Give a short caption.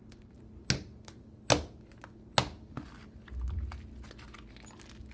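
Thick, glossy slime with foam beads being squeezed and stretched by hand, giving sharp clicking pops and crackles.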